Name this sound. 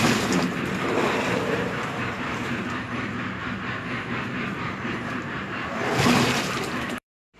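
concrete pouring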